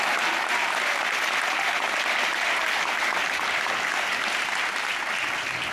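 Audience applauding, a dense patter of clapping that gradually thins and fades out near the end.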